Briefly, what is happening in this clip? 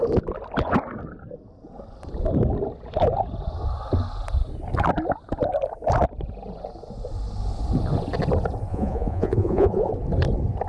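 Muffled underwater sound from a GoPro held under the water: water rushing and knocking against the camera housing in uneven surges, with a faint steady hum underneath.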